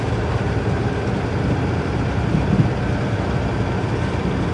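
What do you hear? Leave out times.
Isuzu Erga Mio bus's inline-six diesel engine and road noise, heard from inside the cabin as the bus drives along at steady speed.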